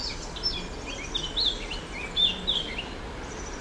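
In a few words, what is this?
bird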